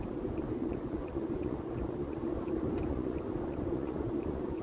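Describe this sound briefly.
Steady road and engine noise of a car driving on a highway, heard inside the cabin: an even, unchanging hum.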